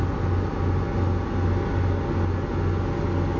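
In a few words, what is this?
diesel locomotive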